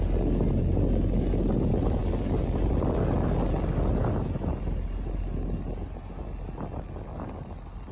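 Exhaust of a 2010 Corvette Grand Sport's 6.2-litre LS3 V8 idling, heard close to the quad tailpipes as a steady low, even note with no revs. It grows gradually fainter over the last few seconds.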